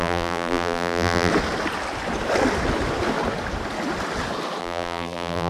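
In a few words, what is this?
ocean waves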